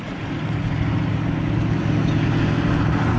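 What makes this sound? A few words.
engine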